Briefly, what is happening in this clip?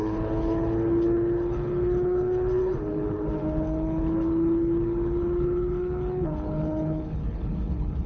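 Porsche 911 GT3 RS's naturally aspirated 4.0-litre flat-six, heard from inside the cabin, accelerating hard: the note climbs steadily in pitch and drops suddenly at three quick PDK upshifts.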